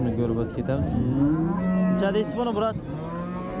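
Cows mooing: several long, drawn-out calls overlapping one another.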